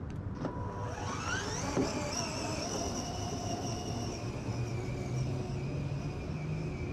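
Electric motors of a battery-powered ride-on toy Jeep whining as it drives, the pitch climbing as it gets going and then holding steady. A single sharp click about one and a half seconds in.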